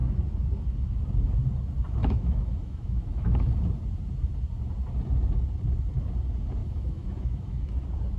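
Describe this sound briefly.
Steady low rumble of a heritage railway passenger carriage rolling slowly, heard from inside the carriage, with occasional short clunks and knocks.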